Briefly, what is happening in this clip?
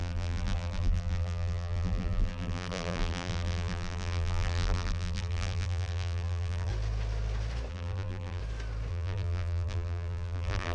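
Hyundai excavator demolishing a wood-framed house: the machine's engine runs with a steady low hum while its bucket and arm tear into the structure, with repeated bursts of wood cracking, splintering and crashing as pieces break and fall.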